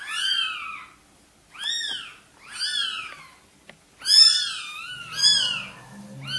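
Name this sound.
kitten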